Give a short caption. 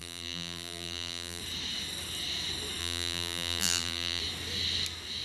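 Clinks of a glass oil bottle and a spice shaker being handled on a metal camp table.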